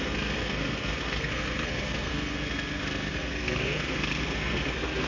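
An engine idling steadily, a low even rumble.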